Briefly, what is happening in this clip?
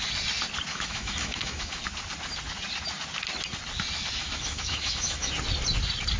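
Outdoor ambience by a pond: a run of faint rapid ticking.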